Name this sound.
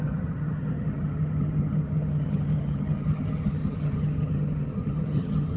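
diesel locomotive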